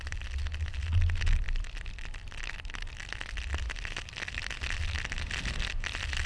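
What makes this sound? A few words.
wind noise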